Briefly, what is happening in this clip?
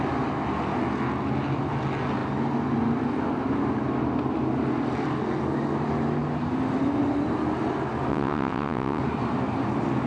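A pack of BriSCA F1 stock cars with V8 engines running loud and continuous around the track. The engine notes rise several times as cars accelerate.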